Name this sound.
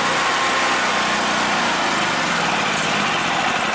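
generator engine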